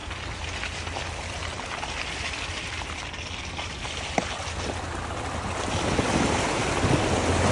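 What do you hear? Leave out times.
Off-road truck driving slowly along a muddy trail: a low, steady engine hum under the hiss and slosh of its tyres through wet mud and water.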